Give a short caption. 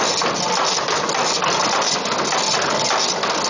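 Working windmill's grain-grinding machinery running: a steady rumble crowded with rapid wooden knocking and clattering.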